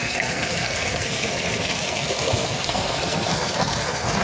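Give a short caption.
Water fountain splashing and trickling steadily.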